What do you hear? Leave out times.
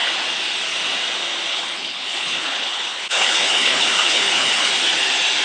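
Muttus M12X leafless hair dryer running steadily on its full-strength fan setting: a rushing blast of air with a high whine.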